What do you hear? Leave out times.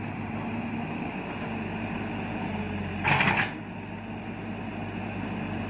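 Caterpillar 312 hydraulic excavator's diesel engine running steadily as the machine works, with a handful of sharp knocks.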